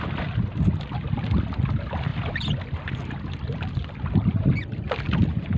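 Wind gusting on the microphone, with scattered light clicks and swishes as a wet three-ply gill net is pulled by hand over the boat's gunwale.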